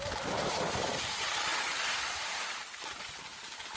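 Wind buffeting the microphone and skis sliding over snow on a downhill run, with a louder hiss of snow scraping about one and a half seconds in; it quietens near the end.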